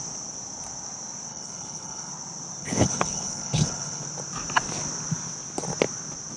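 Steady high-pitched chorus of woodland insects droning without a break. From about halfway in, a few light knocks and rustles of handling close by are heard over it.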